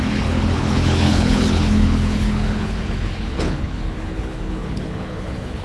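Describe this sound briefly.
A motor vehicle passing on the road.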